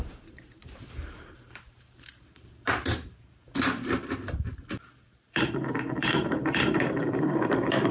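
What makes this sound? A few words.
marbles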